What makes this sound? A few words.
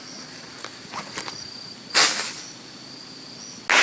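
firework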